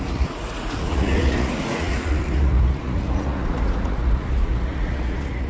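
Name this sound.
wind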